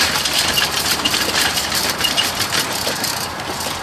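Rattling of a folding wheeled coffin bier rolled over brick block paving, with scattered clicks and footsteps.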